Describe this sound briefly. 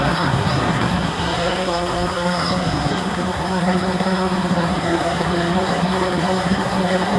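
Hubsan H109S quadcopter's electric motors and propellers running steadily in flight, heard close up through its onboard camera.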